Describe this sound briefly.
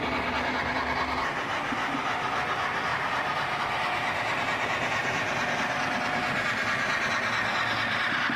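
HO scale model train running on the layout track.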